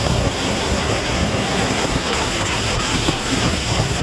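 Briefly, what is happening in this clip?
Ocean surf washing in and breaking against piles of sand on the beach, with wind buffeting the microphone.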